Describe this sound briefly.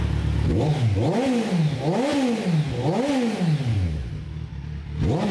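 2011 Kawasaki Z1000's inline four-cylinder engine idling steadily.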